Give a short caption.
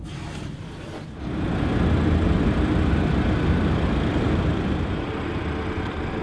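Masking plastic film and tape crackling as they are peeled off freshly painted bodywork.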